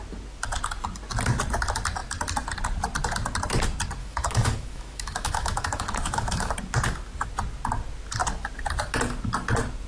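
Typing on a computer keyboard: a run of irregular keystroke clicks, loudest in a quick flurry about three and a half seconds in, over a faint steady low hum.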